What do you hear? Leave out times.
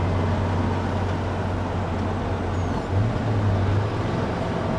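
1966 Pontiac GTO's 389 V8 running steadily as the car drives along, heard from inside the cabin, with three short knocks along the way.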